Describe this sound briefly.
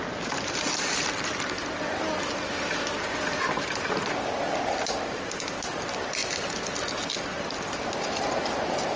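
Small clicks and knocks of hand food preparation: bowls, dried mushrooms and vegetables handled on a wooden table.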